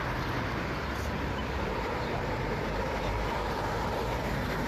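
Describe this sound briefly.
Road traffic: cars driving through an intersection.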